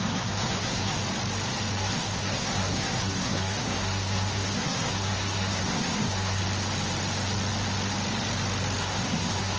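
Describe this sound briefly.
Both Merlin V12 engines of a de Havilland Mosquito idling together on the ground with propellers turning.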